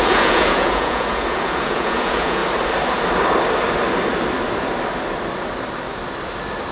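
Airbus A300-600 jet engines at takeoff power during the takeoff roll: a steady rushing noise that slowly grows fainter as the airliner moves away down the runway.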